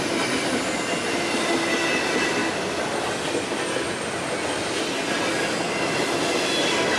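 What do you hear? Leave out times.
Freight train cars rolling past: a steady rumble of steel wheels on rail, with faint high-pitched wheel squeals coming and going.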